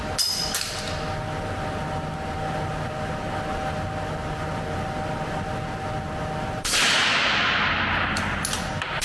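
Victrix Gladio V .308 bolt-action rifle at an indoor range: a quick run of four sharp metallic clicks as the bolt is cycled, then a single shot about six and a half seconds in whose echo hangs on for a couple of seconds, followed by more bolt clicks.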